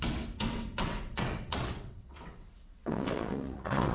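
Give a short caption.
Hammer blows knocking old fibreglass cladding off a wooden boat stringer.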